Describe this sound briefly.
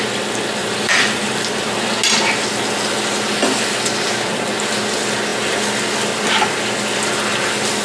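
Marinated chicken pieces sizzling steadily in oil in a nonstick frying pan over low heat. A few sharp clicks of a utensil against the pan as the pieces are stirred and turned.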